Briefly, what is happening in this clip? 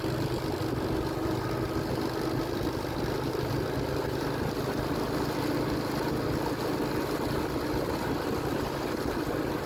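Motorcycle engine running steadily while riding along, with a constant hum and road noise.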